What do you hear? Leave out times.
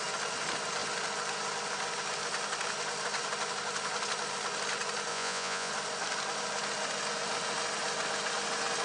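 Farm tractor's diesel engine running steadily under load as it pulls a Kobashi levee-plastering machine, whose rotor churns and packs mud into the paddy bank.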